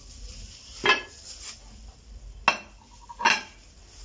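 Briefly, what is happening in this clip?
Dishes and utensils knocking and clinking against a blender's chopper bowl as spices and ingredients are scraped and tipped in. There are a few separate knocks early on.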